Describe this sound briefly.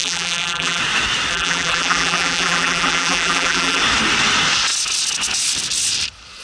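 Steady rush of wind over the microphone with tyre and road noise from a car driving at speed, filmed from outside the side window.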